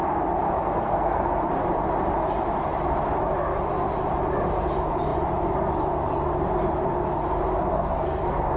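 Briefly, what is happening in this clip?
Singapore MRT train running at speed between stations, heard from inside the carriage: a loud, steady rumble and hum that does not change.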